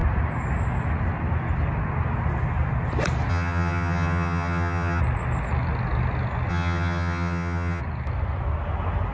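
One sharp click of an iron striking a golf ball off the tee about three seconds in, over a steady rumble of wind on the microphone.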